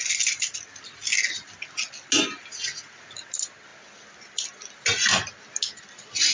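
Metal kitchen utensils being handled: scattered scrapes and clicks, with a sharper knock about two seconds in and another about five seconds in.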